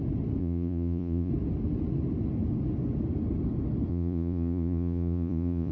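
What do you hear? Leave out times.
Steady low rumble inside the cabin of a Boeing 737-900 climbing after takeoff: the CFM56 turbofan engines and the rush of air over the fuselage, even throughout.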